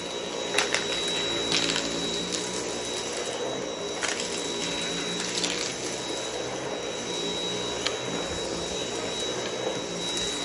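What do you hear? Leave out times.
Dyson V8 cordless stick vacuum running steadily with a thin high whine as its cleaner head is pushed over concrete and carpet. Several sharp clicks and rattles come through as bits of debris are sucked up.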